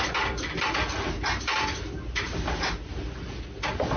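Irregular light clicks and knocks, a few each second, from a metal power tower (pull-up and dip station) as it takes a person's weight during dips and knee raises.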